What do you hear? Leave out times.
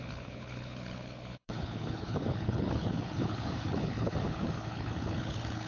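Mahindra 265 tractor's diesel engine running steadily under a fully loaded trolley, slowly fading.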